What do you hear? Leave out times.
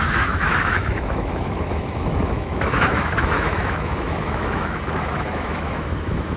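Wind rushing over the microphone on a moving motor scooter, with a low rumble from the ride underneath.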